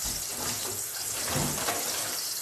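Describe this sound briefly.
A tomato sauté sizzling steadily in a pan, with scattered knocks of a utensil against the pan as it is stirred.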